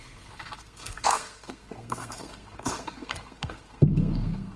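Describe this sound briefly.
Close-up eating sounds of a whole shell-on marinated shrimp being bitten, sucked and chewed: a run of crackly clicks and wet smacks.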